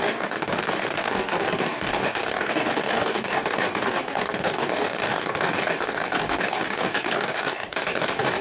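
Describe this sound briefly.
A long belt of firecrackers going off in a continuous, rapid crackle of bangs, dense and steady without a break.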